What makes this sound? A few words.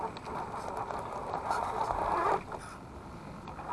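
RC crawler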